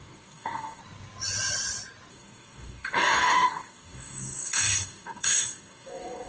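Metal spoon clinking against a ceramic plate on a metal tray: a few sharp clinks about three, four and a half and five seconds in, with softer handling sounds of dry instant noodles and tableware between them.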